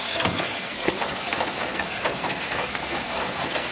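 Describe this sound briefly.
Labrie automated side-loader garbage truck running, its hydraulic arm lifting and emptying a wheeled trash cart into the hopper, with repeated knocks and clatter from the cart and the arm.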